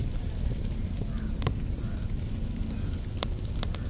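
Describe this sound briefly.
Open wood fire burning under quail roasting on bamboo skewers, the meat sizzling over the flames, with a handful of sharp crackles from the burning wood.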